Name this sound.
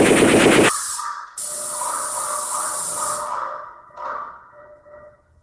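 paint sprayer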